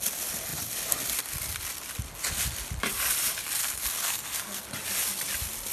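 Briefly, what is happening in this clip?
Plastic grocery bags crinkling and rustling as they are handled and set down on a carpet.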